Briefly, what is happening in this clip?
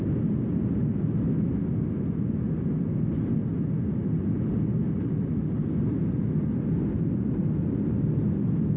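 Jet airliner cabin noise heard from a window seat: a loud, steady, low rumble of engines and airflow during the descent towards landing.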